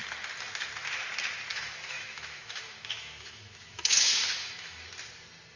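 Low hall noise with faint scattered clicks, fading away. About four seconds in, a single sudden sharp swishing crack dies away within a second.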